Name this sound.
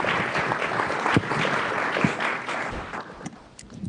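applause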